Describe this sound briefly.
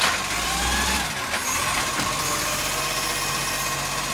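Iveco side-loading garbage truck running steadily with a constant whine while its automatic arm lifts and empties wheelie bins. Several sharp bangs and clunks come as bins are tipped and knocked.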